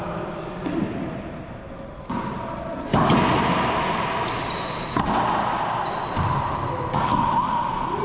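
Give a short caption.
Racquetball ball struck by racquets and bouncing off the walls and hardwood floor of an enclosed court: a string of sharp, echoing hits.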